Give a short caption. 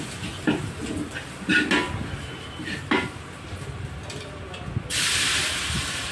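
Metal spoon stirring in a wide metal pan on a wood-fired stove.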